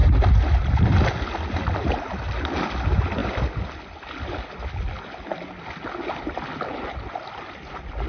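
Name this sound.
water splashing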